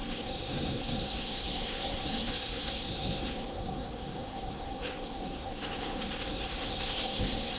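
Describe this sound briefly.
Airbrush spraying paint.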